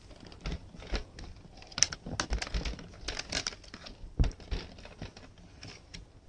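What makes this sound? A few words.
clicks and knocks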